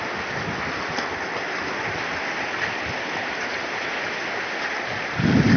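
Steady rushing of choppy sea water washing around a wooden jetty. Near the end, wind gusts buffet the microphone with a loud rumble.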